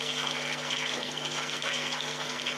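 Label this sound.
background noise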